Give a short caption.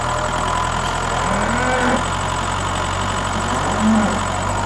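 Tractor engine running steadily at a low chug.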